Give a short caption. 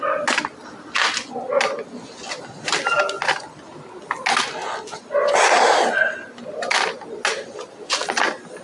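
Footsteps in slide sandals on a concrete floor.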